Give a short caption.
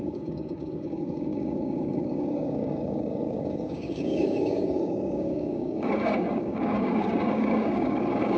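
Scale RC rock crawler's electric motor and geared drivetrain whining as it crawls over dirt and rock, picked up close by a camera mounted on the truck's body.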